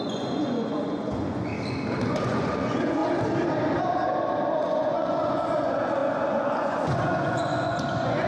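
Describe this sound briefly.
Indoor futsal play in a large, echoing sports hall: players' voices calling out over one another, with the ball being kicked and bouncing on the court floor.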